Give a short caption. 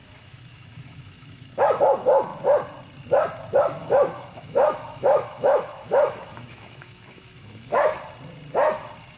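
A dog barking: about twenty short, fairly high-pitched barks in quick clusters.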